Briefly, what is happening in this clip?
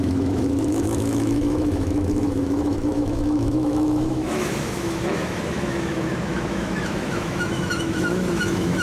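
Motorcycle engines passing one after another.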